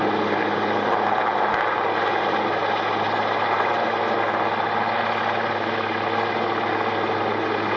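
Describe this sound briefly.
Twin-turbine Puma-family military transport helicopter hovering and moving slowly at low height close by: a steady, loud mix of rotor beat and a high turbine whine.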